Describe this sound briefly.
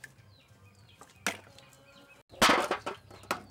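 Eggs being cracked against the rim of a steel bowl: a series of sharp cracks and taps.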